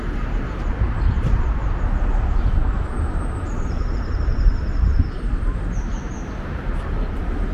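Street ambience: a steady low rumble of city traffic and wind on the microphone. From about three to six and a half seconds in, small birds twitter in rapid, high trills.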